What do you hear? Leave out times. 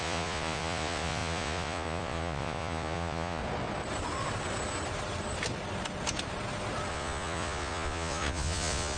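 Steady, loud mechanical rumble of heavy machinery, mostly low in pitch.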